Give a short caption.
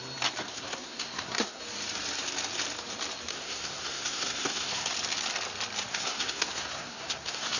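Upright bagless vacuum cleaner running steadily over carpet, its brushroll sucking up crunchy debris that clicks and crackles sharply and irregularly as it rattles up the tube.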